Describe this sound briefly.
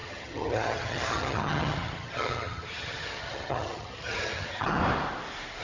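Scattered thuds on a gym's rubber floor, about seven of them at irregular intervals, over a background of indistinct voices in a large room.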